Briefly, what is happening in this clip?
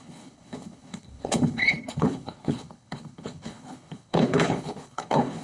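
Cut hardwood joint pieces handled on a wooden tabletop: wood-on-wood knocks and clacks with some scraping and sliding, coming in several clusters of quick strikes.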